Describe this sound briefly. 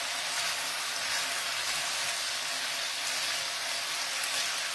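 Chicken involtini frying in a pan, a steady sizzle with fine crackling.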